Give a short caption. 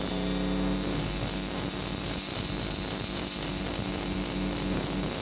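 Flexible-shaft rotary grinder running steadily, its long bit grinding inside the exhaust port of a Suzuki Shogun's aluminium cylinder head to clear out carbon and open up the port. The tone of the tool changes a few times as it works.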